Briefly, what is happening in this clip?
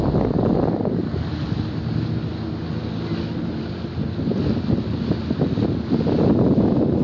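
Wind buffeting the microphone on a moving boat, with water rushing past the hull.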